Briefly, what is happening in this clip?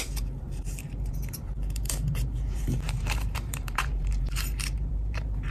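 Close-up paper crafting on a mini scrapbook: paper sliding, folding and being tucked in, with pen scratching on a page.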